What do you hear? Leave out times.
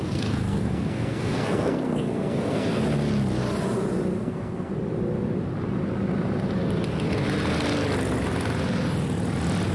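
A stream of cruiser and touring motorcycles riding past one after another, their engines overlapping in a continuous drone that swells and falls as each bike goes by.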